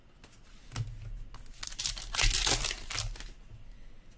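A stack of hockey trading cards rustling and scraping against each other as they are slid through by hand, with a burst of rustling about halfway through that lasts a second and a half.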